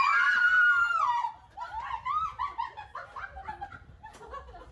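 A woman's high-pitched scream of fright, held and then cutting off about one and a half seconds in, followed by quick, breathy laughter.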